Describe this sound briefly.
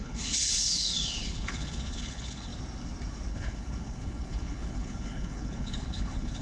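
BR Class 08 diesel shunter with a rake of brake vans moving slowly, a steady low rumble.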